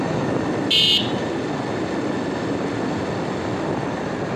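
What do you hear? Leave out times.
Bajaj Pulsar motorcycle being ridden along a road, its engine and road noise running steadily.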